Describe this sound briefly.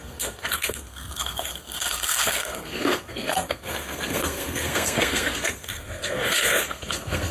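Close-miked mouth sounds of eating spicy kimchi bibimbap wrapped in roasted seaweed: chewing, crunching and wet smacks in an irregular run of clicks.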